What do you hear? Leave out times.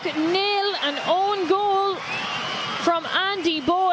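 A commentator's long drawn-out goal shout, falling in pitch, fades into crowd cheering.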